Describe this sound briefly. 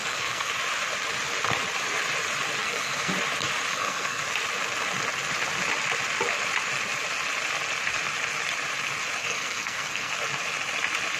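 A pot of potato-leaf stew with chicken boiling: a steady hiss of bubbling with scattered pops and clicks.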